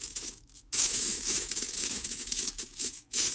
Playing and dropping Coins
Dropping small and large amounts of coins into a pile of coins.
dime, coin, money, coins, cents, dollar